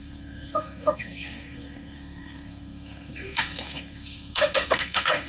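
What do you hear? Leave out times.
Chickens pecking food from a bowl.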